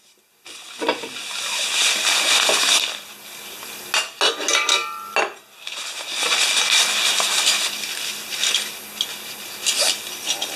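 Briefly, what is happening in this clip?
Metal camping cookware clinking and knocking as cups, lids and pots are handled and set down on a table, with stretches of rustling from fabric stuff sacks.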